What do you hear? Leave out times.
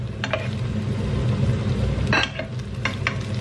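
Chopped garlic and shallots frying in hot oil in a nonstick pot, with many short crackles and spits, and a spatula stirring and scraping against the pan. A steady low hum runs underneath.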